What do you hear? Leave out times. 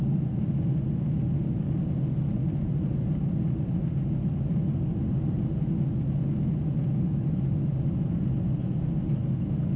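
Steady low rumble inside the cabin of a Boeing 747-8 in climb: its four GEnx turbofan engines and the airflow over the fuselage, heard from a window seat.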